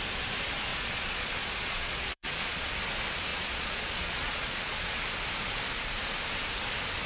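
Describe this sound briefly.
Water jetting from an opened dam sluice valve into the river below: a steady, even rush of water.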